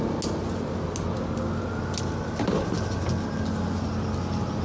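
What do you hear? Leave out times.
Calamondin fruit being clipped from the bush by hand.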